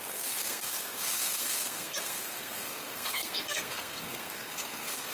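Rustling of brush, then a quick run of short, high animal calls about three seconds in.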